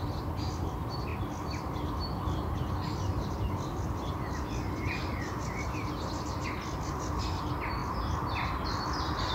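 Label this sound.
bird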